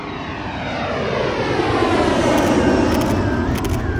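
A fixed-wing aircraft flying past, its engine noise growing louder toward a peak about three seconds in, with a sweeping hiss that falls and then rises again as it passes.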